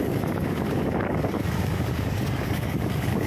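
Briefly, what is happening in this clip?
Motorcycle riding at road speed: its engine running steadily under heavy wind rushing over the microphone.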